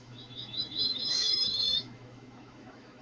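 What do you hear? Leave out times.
Bird calls in two buzzy, high-pitched bursts.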